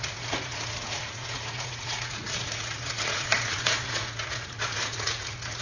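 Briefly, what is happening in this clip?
Clear plastic packaging bag crinkling and rustling in the hands as a part is unwrapped, in a continuous run of irregular crackles.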